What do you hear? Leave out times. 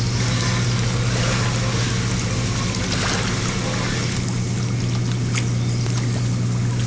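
A boat engine running steadily: a low, even drone.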